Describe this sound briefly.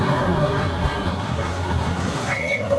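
McKinney Avenue streetcar running along its rails, a steady rumble heard from inside the car.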